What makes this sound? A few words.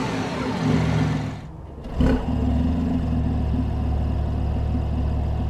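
car engine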